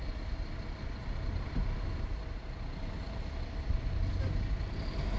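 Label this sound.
dump truck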